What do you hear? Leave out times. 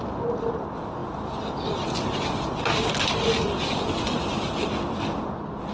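Leafy weed stems and foliage rustling as they are pulled up by hand, with sharp snaps of stems breaking.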